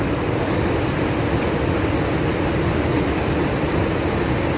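Steady rushing roar of a swollen, fast-flowing river in flood, an even low rumble that does not change.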